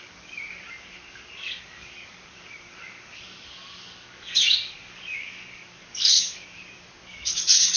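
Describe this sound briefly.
Budgerigars chirping and chattering: quick runs of sharp, high chirps mixed with buzzy warbling.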